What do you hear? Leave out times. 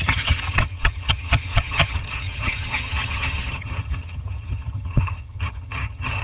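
Fly reel's ratchet check clicking while a salmon is played on a taut line.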